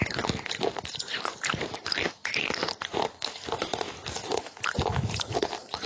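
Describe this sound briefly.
Broken clay pot pieces, dipped in a white cheese dip, being bitten and chewed: dense, irregular crunching and sharp cracks.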